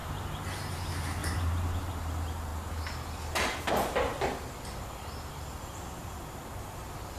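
A few sharp clacks and knocks close together about three and a half seconds in, from a person working out under a barbell racked in a power rack, over a low steady hum.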